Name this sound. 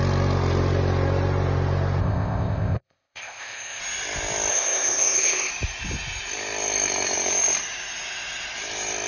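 tractor engine, drill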